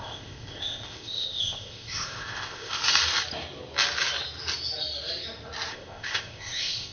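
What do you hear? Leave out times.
Rustling and scraping as a large porang (konjac) tuber with hairy roots is handled and set down on a tiled floor.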